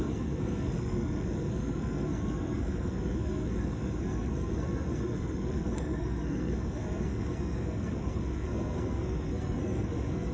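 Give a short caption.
Airliner jet engines heard inside the cabin: a loud, steady rumble as the plane accelerates down the runway on its takeoff roll.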